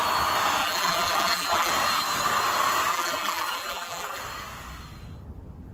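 Handheld vacuum cleaner running steadily with a thin high motor whine, its crevice nozzle drawn over a mattress; the sound dies away about five seconds in.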